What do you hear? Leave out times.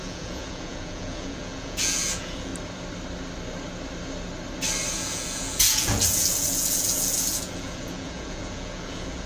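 Metro-North M7 railcar toilet at the tail of its flush cycle: several short hissing sprays.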